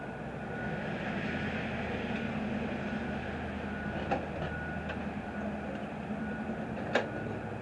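A steady rumble with a low hum that swells about half a second in, with a few light clicks past the middle and one sharper click near the end.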